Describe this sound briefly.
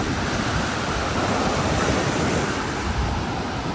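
Sea waves washing onto a sandy beach.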